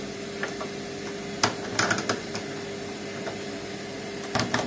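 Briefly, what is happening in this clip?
Scattered clicks and knocks from handling an Indesit front-loading washing machine after its cycle has finished: the door being opened and the program dial being turned by hand.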